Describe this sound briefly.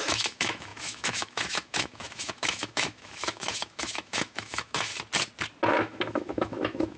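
A deck of oracle cards being shuffled by hand: a quick, continuous run of soft card flicks and slaps.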